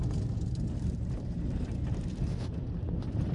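Moving vehicle driving along an unpaved dirt track: a steady, loud low rumble of engine and tyres, with frequent small knocks and crackles.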